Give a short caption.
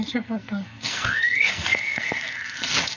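A short voice-like sound.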